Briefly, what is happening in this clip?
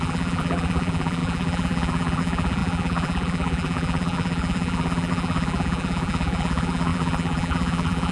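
Small gasoline engine of a Woodland Mills HM130MAX bandsaw sawmill running steadily at idle, with no cut under way.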